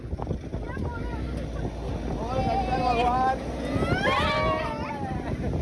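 Wind buffeting the microphone over a steady engine and road rumble, heard from the open back of a small goods truck on the move.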